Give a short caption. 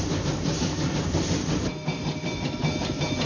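Small steam locomotive working past.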